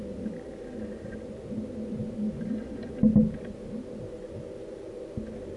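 Muffled underwater sound picked up by an action camera in its waterproof housing on a weighted fishing rig: a low, steady rumble and hum of the water. Two sharp knocks land close together a little past halfway, with a smaller one at the end, as the rig knocks against the housing.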